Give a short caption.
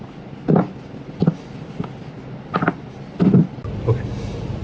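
A man chewing and gnawing braised pork knuckle held in his hands, with wet mouth and eating sounds.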